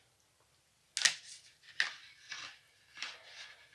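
Handling noise from a small microphone and its cable: about five short clicks and rustles, the first about a second in.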